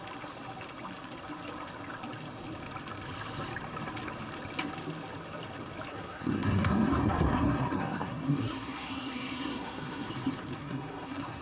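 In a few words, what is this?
scuba bubbles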